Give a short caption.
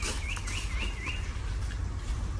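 A bird calling a quick run of about six short, repeated chirps, each sliding down in pitch, over a steady low outdoor rumble. A few crisp crunches of footsteps on gravel come just before the chirps.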